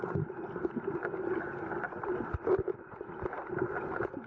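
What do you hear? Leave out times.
Muffled underwater sound picked up by a camera in its housing: a steady drone like distant boat engines carrying through the water, with irregular knocks and water movement. It drops out briefly at a few cuts.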